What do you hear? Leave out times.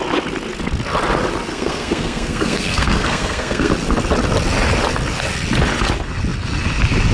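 Mountain bike riding down a dirt trail: steady tyre noise on dirt and stones, with frequent rattles and clatters from the bike over bumps.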